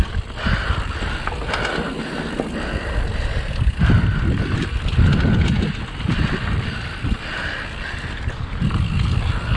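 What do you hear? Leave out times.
Mountain bike running down a dirt bike-park trail: tyre noise and the bike rattling over rough ground.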